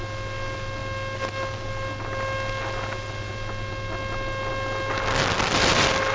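Steady hum with a fixed buzzing tone and its overtones, unchanging in pitch; about five seconds in, a rush of hiss swells up and fades.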